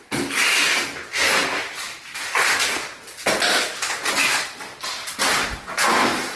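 Footsteps scuffing on a hard floor, about one a second, in a bare tiled room.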